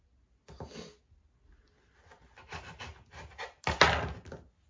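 A kitchen knife cutting lemon slices on a countertop: a light knock about a second in, a run of small taps and scrapes, then a sharp knock of the blade on the counter about four seconds in, the loudest sound.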